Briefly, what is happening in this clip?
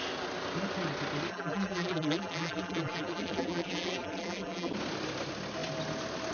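Massey Ferguson 275 tractor's four-cylinder diesel running under load while the rotary tiller churns through weeds and soil, a loud, steady, dense machine noise.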